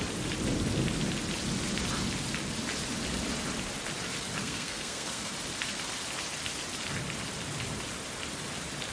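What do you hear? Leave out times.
Steady heavy rain falling on a house roof, with thunder rumbling in repeated low swells.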